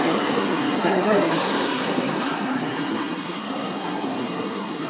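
New York City Subway 5 train of R142/R142A cars pulling out into the tunnel: a loud rush and rumble of steel wheels on the rails, fading steadily as it recedes, its high hiss dying away about three seconds in.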